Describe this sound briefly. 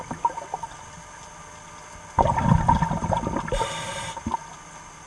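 Scuba diver breathing through a regulator underwater: a short hiss of inhaled air.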